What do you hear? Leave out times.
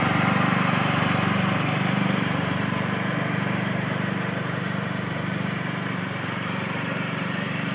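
Simplicity front-deck riding mower running steadily under load while cutting grass.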